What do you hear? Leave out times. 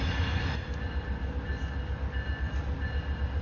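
A train running near the station platform: a steady low rumble with steady whining tones held over it.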